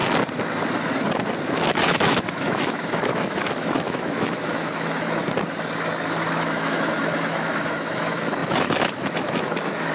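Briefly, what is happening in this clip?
Sikorsky CH-53 heavy-lift helicopter running loud and steady, its rotor and turbine engines making a continuous roar with a steady high whine above it.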